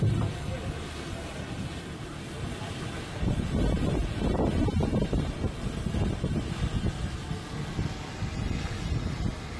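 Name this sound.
wind noise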